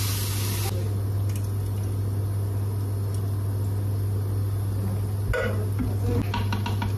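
Cooking clatter at an aluminium pressure-cooker pot as a wooden spoon and a tomato tin are handled in it: one sharp knock against the pot and a few lighter clicks after it, over a steady low hum.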